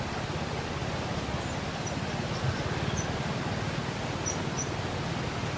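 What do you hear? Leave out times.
Small birds giving scattered short, high chirps over a steady outdoor hiss.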